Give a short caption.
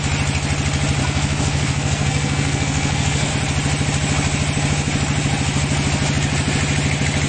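Large vertical band sawmill running, its blade cutting lengthwise through a long slab of timber, over a steady, loud drone from the mill's drive.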